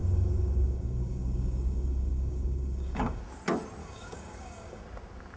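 Steady low road rumble inside a moving car, which cuts off about three seconds in. Two sharp clacks follow half a second apart as a car's trunk lid is unlatched and swung open.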